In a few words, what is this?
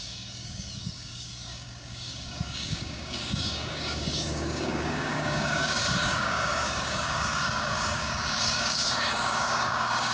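engine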